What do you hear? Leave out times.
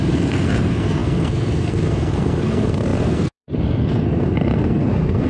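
Off-road motorcycle engine running while riding a dirt trail, its pitch rising and falling as the rider works the throttle.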